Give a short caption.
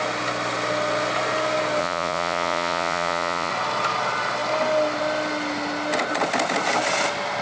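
Liebherr crawler excavator's diesel engine running steadily under working load, with a steady hydraulic whine whose pitch shifts as the boom and bucket move.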